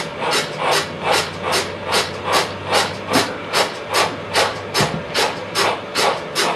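Steam locomotive chuffing from a model railway DCC sound decoder: an even beat of short hissy exhaust beats, about two and a half a second, as the locomotive hauls a goods train.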